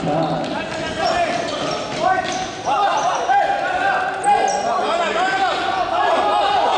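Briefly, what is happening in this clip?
A basketball bouncing on the court during play, with the shouts of players and onlookers echoing in a large covered hall.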